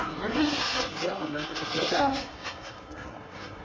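A person's voice making soft, drawn-out vocal sounds for about the first two and a half seconds, then a faint steady hum.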